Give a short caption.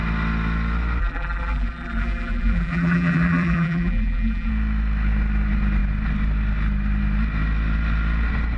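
Ducati motorcycle engine pulling hard at track speed.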